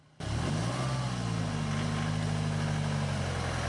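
Ford Transit van's engine running close up. It comes in suddenly about half a second in, rises briefly in pitch and then holds a steady note under a loud rushing noise.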